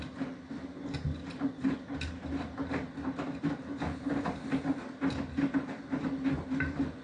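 Beko WTK104121W front-loading washing machine drum turning in its wash: a steady motor hum with the irregular splashes and knocks of wet laundry dropping through water in the drum. It stops shortly before the end.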